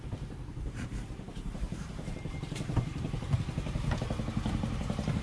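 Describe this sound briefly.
A phinisi boat's on-board engine running steadily, a low even rumble.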